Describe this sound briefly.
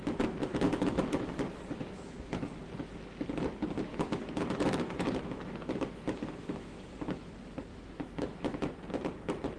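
Fireworks display: a dense string of bangs and crackles from aerial shells bursting over a rumbling background.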